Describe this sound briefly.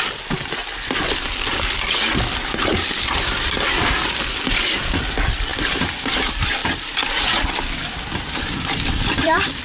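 Sliced onions sizzling as they fry in a large aluminium pot, with a metal slotted spoon scraping and clinking against the pot as they are stirred. The sizzle is continuous, broken by many short scrapes and knocks.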